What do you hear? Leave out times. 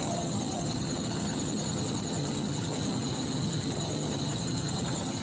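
Insects trilling faintly.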